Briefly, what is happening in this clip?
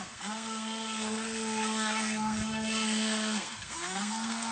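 Feilun FT012 RC racing boat's brushless electric motor whining at a steady high pitch. It drops away several times as the throttle is let off and winds straight back up each time.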